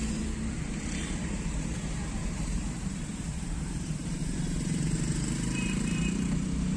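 Steady engine hum and road noise of a car driving through town traffic, heard from inside the cabin, with motorcycles close around it.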